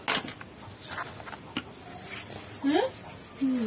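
A single sharp click about a third of a second in, followed by a couple of faint taps; near the end a voice asks "hı? hı?".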